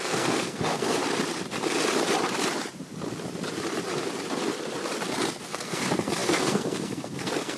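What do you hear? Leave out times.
A sled towed fast over snow.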